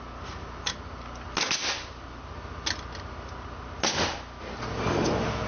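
Cordless nail gun firing nails into barnwood boards: about five sharp shots spread a second or so apart, two of them close together, over a steady low hum.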